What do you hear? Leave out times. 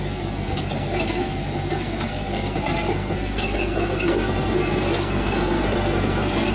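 Mahindra compact tractor's diesel engine running steadily as it pulls a box blade over loose gravel, growing louder as it comes closer.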